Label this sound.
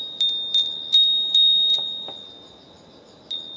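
wind chime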